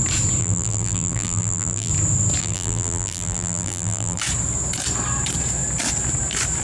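Steady high-pitched drone of insects, with a person's footsteps in sandals slapping on a concrete path at walking pace, growing louder from about halfway through.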